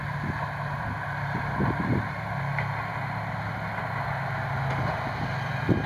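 Kominato Railway KiHa 200 diesel railcar running past with its engine humming steadily, with a few short knocks about one and a half seconds in and again near the end.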